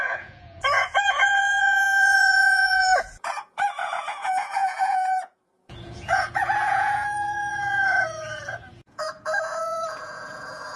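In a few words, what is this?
rooster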